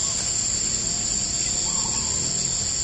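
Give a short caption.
A steady, high-pitched drone of insects.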